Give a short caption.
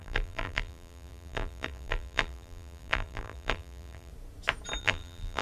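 Trading cards being set down and tapped onto stacks on a tabletop: a run of light, irregular clicks.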